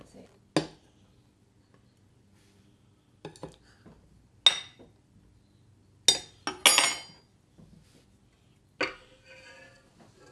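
A metal measuring cup clinking and knocking against a glass mixing bowl and a stainless steel stand-mixer bowl as flour is scooped across: separate clinks a second or so apart, some ringing briefly. The loudest come a little past the middle, and there is one more knock near the end.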